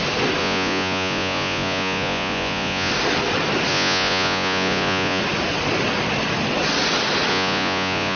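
Steady rushing industrial noise from a foundry floor while an induction melting furnace pours molten metal into a ladle, with a couple of brief louder hisses.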